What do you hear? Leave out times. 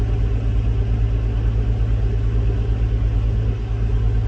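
A river boat's engine running with a steady low drone, heard from on board.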